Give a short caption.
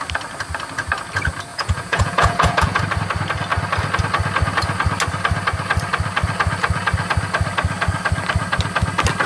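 Two-wheel hand tractor's single-cylinder diesel engine starting up.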